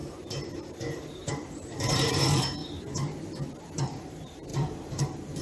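Mechanical clicking and knocking in a steady rhythm of about two beats a second, with a louder rushing, clattering burst about one and a half seconds in.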